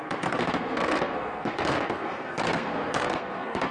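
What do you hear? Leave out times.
Daytime aerial firework shells bursting overhead. Two single loud bangs come first.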